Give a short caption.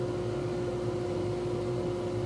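Wood lathe running at a steady speed with a pen blank spinning between centres: a constant motor hum and whine that does not change.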